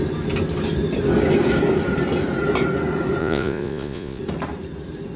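Stir-frying over a gas wok burner: the burner gives a loud, steady rushing noise, and the metal ladle strikes the wok several short times.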